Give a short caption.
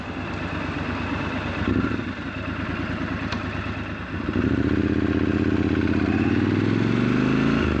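Triumph Scrambler 1200 XC's 1200 cc parallel-twin engine pulling away and accelerating through the gears.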